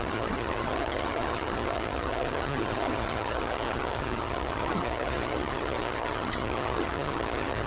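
Shallow, fast river running over stones in a riffle: a steady rushing with small gurgles. A brief low thump about three and a half seconds in.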